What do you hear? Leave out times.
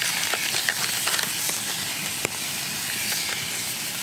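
Wood campfire crackling with frequent sharp pops, over a steady hiss of beef offal and sausages sizzling in a metal pan set in the flames.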